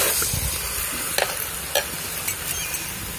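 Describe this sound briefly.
A steel spatula scraping and clacking against a steel pot as chicken is stir-fried in a thick spice paste, with the masala sizzling.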